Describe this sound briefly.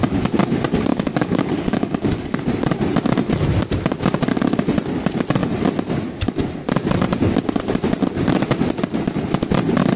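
Aerial firework shells bursting with crackle.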